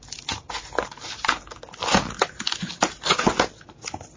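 Cardboard snack box being handled and its top flap pulled open, giving an irregular run of crinkling and crackling clicks, the sharpest about two seconds in.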